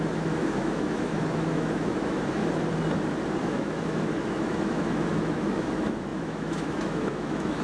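R142A subway train standing at the platform with its doors open, its on-board equipment running with a steady hum and hiss. The level dips briefly about six seconds in.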